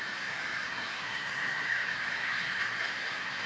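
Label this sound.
model train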